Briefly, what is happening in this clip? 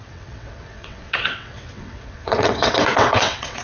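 Small clicks and taps of plastic laptop parts being handled inside the open case.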